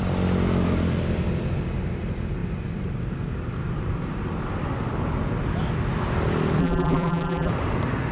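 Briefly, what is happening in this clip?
Road traffic passing: one vehicle after another swells up and fades away over a steady low engine rumble.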